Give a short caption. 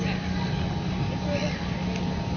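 Background voices of people talking at a distance, too faint to make out. Under them runs a steady low mechanical hum with a thin, high, steady tone.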